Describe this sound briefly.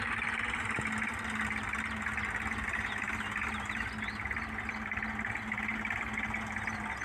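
Many small birds chirping over the low, steady hum of a distant Massey Ferguson 1035 DI tractor's three-cylinder diesel engine idling.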